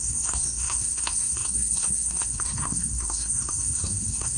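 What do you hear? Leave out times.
Cat licking a Churu-style lickable paste treat from a bowl.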